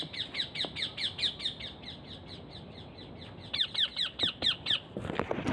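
A small pet parrot calling in free flight: a rapid series of sharp chirps, each falling in pitch, about four to five a second. The calls fade in the middle and come back loud for a second before stopping about five seconds in, followed by a short rushing noise.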